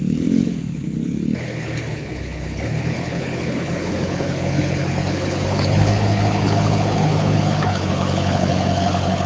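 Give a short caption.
A Hino light truck's diesel engine revving while the truck is stuck in deep mud.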